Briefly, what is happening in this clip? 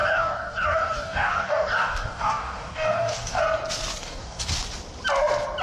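A pack of beagles baying as they run a rabbit's scent trail, several dogs' short calls overlapping.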